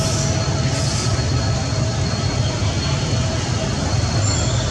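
Steady low rumbling background noise with an even hiss over it, and two brief high hissing bursts about a second apart near the start.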